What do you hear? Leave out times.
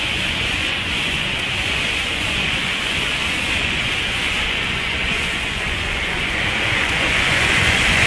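Two handheld Jorge blue bengal flares burning with a steady, loud hiss of spraying sparks.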